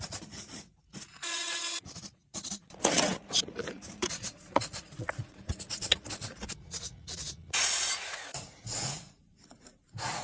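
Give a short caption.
Wooden parquet pieces handled and set in place.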